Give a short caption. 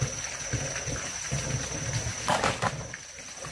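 Water splashing and trickling, with scattered light knocks and clicks.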